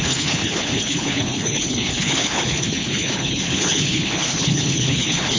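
Ampoule filling and sealing machine running, with a steady hiss from its row of gas burner flames sealing the ampoule tips over the even running noise of the mechanism.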